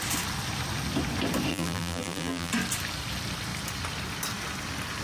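Fish fillets frying in oil and melting butter in a skillet, a steady sizzle, with several light clicks and knocks in the first three seconds or so.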